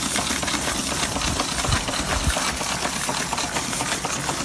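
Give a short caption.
Antique toy vertical live-steam engines, three Schoenner and a Carette, running together. Their pistons and flywheels make a fast, even clatter, with a hiss of escaping steam. A few short low thumps come and go.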